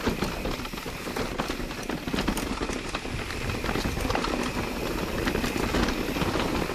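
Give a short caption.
Electric mountain bike rolling down a rocky trail: tyres crunching over stones and the bike clattering and knocking over rocks in a continuous rough rumble, with a faint steady high whine underneath.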